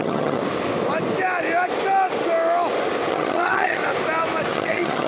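Skateboard wheels rolling on pavement, a steady rough rumble with wind buffeting the phone microphone. Over the middle, several short gliding, whistle-like tones come and go.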